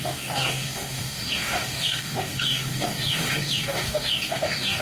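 Chickens clucking and chirping repeatedly, short falling calls two or three times a second, over a steady low hum.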